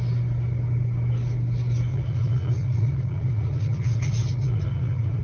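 A steady low hum throughout, with faint soft rubbing of a cloth glove on a closed folding knife as it is turned in the hand, most noticeable around one and a half and four seconds in.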